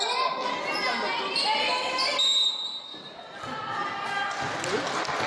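The echoing sound of a youth basketball game in a gym: players and spectators talking and calling out, with a short, high whistle blast about two and a half seconds in. After a brief lull, the chatter builds again.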